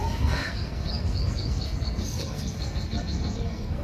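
Birds calling: a crow caws once near the start, then a small bird gives a quick run of high, rising chirps, about four a second, for a couple of seconds, over a low steady outdoor background noise.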